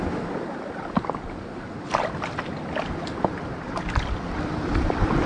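Small waves washing in among boulders and pebbles on a rocky shore: a steady rushing hiss with scattered clicks and splashes, swelling near the end.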